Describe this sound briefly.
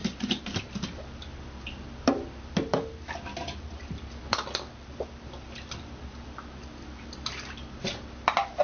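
Boiled quail eggs shaken in cold water inside a stainless steel bowl covered with a small soup bowl, clicking and rattling against the metal in bursts, with water sloshing. The shaking cracks the shells all over so they peel easily.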